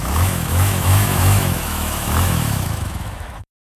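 A motor running, its pitch wavering up and down, cut off abruptly near the end.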